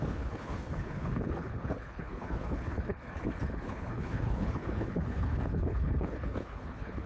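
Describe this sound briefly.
Wind buffeting the phone's microphone in uneven gusts, over the sound of road traffic passing.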